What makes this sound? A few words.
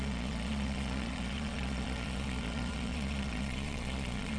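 tractor engine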